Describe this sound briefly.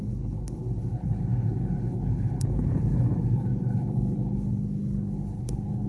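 Car engine running hard at speed on a race track, with steady rumble from tyres and road. A few brief sharp clicks are heard over it.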